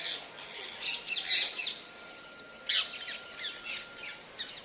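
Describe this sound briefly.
Birds calling.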